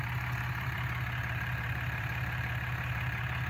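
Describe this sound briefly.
Ram 2500's 6.7 L Cummins inline-six turbo-diesel idling steadily.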